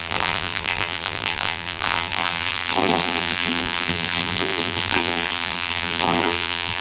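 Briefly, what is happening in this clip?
Garlic, dried red chillies and spice seeds frying in hot oil in a kadai.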